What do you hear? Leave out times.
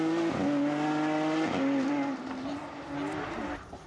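Rally cars at full throttle, their engines revving hard and rising and falling in pitch through gear changes as the cars slide through corners.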